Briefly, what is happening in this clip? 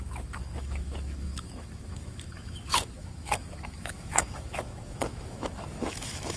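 Mouth sounds of eating crunchy raw unripe fruit with sambal (rujak): a string of sharp crunches as it is bitten and chewed.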